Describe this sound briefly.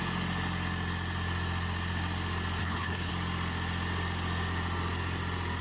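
Mahindra 3525 tractor's three-cylinder diesel engine running steadily as it works a box blade through dirt.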